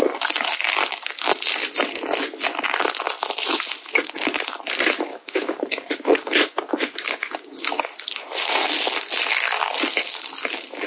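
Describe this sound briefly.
Close-miked biting and chewing of toasted marshmallows on sticks, their caramelized sugar crust crackling as it breaks: a dense, continuous run of small crunches and crackles.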